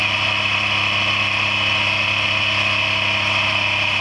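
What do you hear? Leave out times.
Yamaha MT-09 three-cylinder engine running as the motorcycle cruises along.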